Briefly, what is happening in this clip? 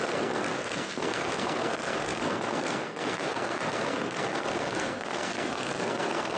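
A beehive rocket tower (Taiwanese fengpao) firing a dense, unbroken barrage of rockets and firecracker bangs.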